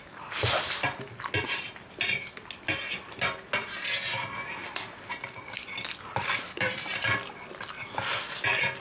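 Spoons and forks clinking and scraping against stainless steel plates at irregular moments, mixed with noodles being slurped, as the last of the noodles are scraped up from a nearly empty plate.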